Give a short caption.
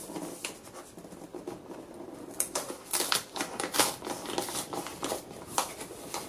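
Paper gift wrapping being peeled off at its tape and unfolded from a cake box.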